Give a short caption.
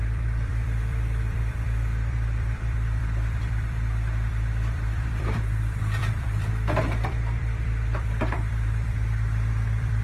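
JCB mini excavator's diesel engine running steadily with a constant low hum while the boom and bucket are worked.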